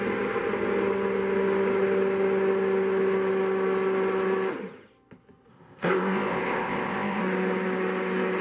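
Stick (immersion) blender running in a plastic pitcher of lye solution, whirring steadily to break up the silk dissolved in it. It stops about four and a half seconds in, winding down briefly, and starts again a little over a second later.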